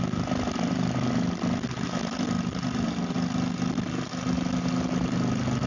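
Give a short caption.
Touring motorcycles cruising at highway speed in the next lane, a steady low engine drone, mixed with steady wind and road noise from the car they are passing alongside.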